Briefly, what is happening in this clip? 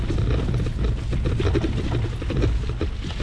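Wind buffeting the microphone in a steady low rumble over the tyre noise of a Trek Powerfly 4 electric mountain bike riding downhill on a rough trail, with frequent knocks and rattles from the bike.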